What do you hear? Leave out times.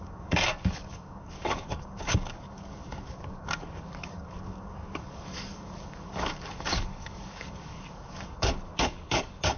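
Scattered knocks and clicks of hand work on chimney counter flashing.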